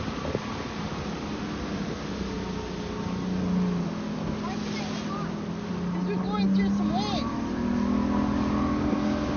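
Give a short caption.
Evinrude Intruder outboard motor running at speed over the hiss of the wake and wind on the microphone.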